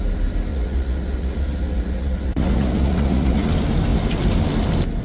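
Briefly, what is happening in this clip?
Small mooring boat's engine running steadily.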